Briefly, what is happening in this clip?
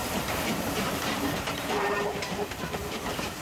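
Black Five steam locomotive passing at speed.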